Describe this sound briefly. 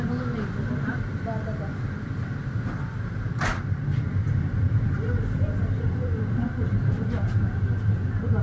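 Electric train running along the track, heard from the front of the train.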